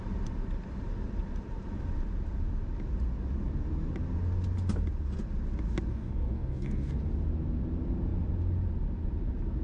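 Car driving on a road, heard from inside the cabin: a steady low rumble of engine and tyres. A few short clicks come around the middle.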